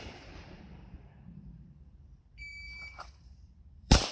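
A shot timer's start beep, one steady high-pitched tone of about half a second, then about a second and a half later a loud, sharp pistol shot, the first of two shots fired from a 9mm Glock 17 drawn from concealment.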